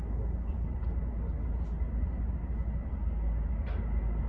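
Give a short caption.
Steady low rumble of airport background noise, with a faint thin high tone and a few light ticks.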